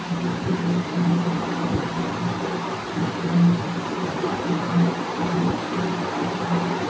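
Steady low hum with a faint hiss: background room noise on the microphone while the narrator is silent.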